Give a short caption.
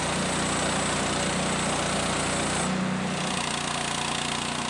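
Frontier OS18 portable band sawmill's small gas engine running while the band blade cuts through a white oak cant.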